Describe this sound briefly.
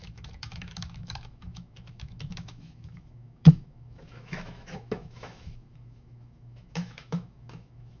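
Computer keyboard typing in short bursts of clicks, with sharper knocks from hard plastic card cases being handled on the desk.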